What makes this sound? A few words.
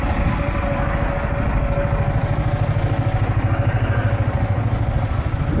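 motorcycle engine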